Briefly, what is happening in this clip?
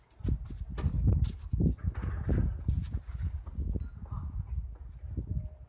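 Tennis rally.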